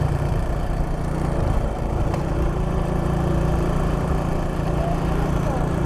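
Honda XL 125 motorcycle's single-cylinder four-stroke engine running steadily on the road, heard from the saddle.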